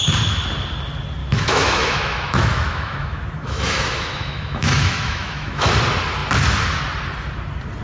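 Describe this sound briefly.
A basketball thudding again and again on a hardwood gym floor, with short high sneaker squeaks, all echoing in a large gym.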